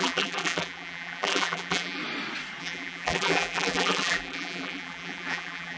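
Palette knife dabbing and scraping oil paint onto a stretched canvas, in three short runs of quick scratchy strokes, the last about three and a half seconds in being the loudest.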